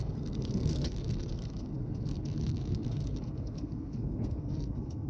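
Car driving, heard from inside the cabin: steady engine and tyre rumble on the road, the higher hiss easing after about two seconds.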